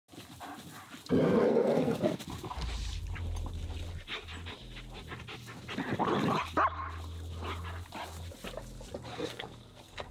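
Dogs barking as a Belgian Malinois and a German Shepherd meet off-leash. The loudest outbursts come about a second in and again around six seconds in, over a low rumble on the microphone.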